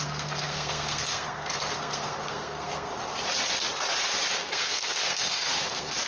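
Rustling and crinkling of foam angel-wing feathers and clear plastic sheeting being smoothed and spread out by hand, in irregular handling noises that get busier and louder about halfway through.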